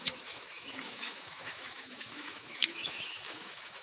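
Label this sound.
insects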